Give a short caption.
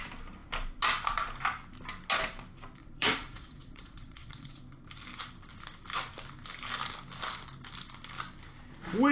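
Packaging wrapper being torn and crumpled while a hockey card box is opened, with scattered sharp clicks and knocks as the tin inside is handled and cards are taken out.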